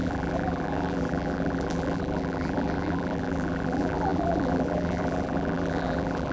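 Portable engine generator running with a steady hum, over faint crowd chatter.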